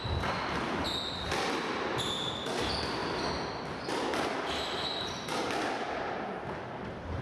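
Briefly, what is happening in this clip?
Squash rally: repeated sharp cracks of the ball struck by rackets and hitting the walls, mixed with short high squeaks of court shoes on the wooden floor.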